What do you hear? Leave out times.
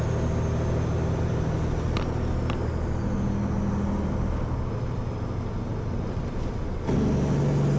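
Straight-piped Caterpillar 6NZ inline-six diesel with a stage 1 turbo, heard inside the semi truck's cab while it pulls through the gears.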